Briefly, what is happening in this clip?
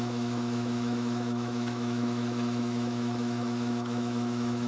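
Strauch Mad Batt'r electric drum carder running, its motor giving a steady, even hum as the drums turn.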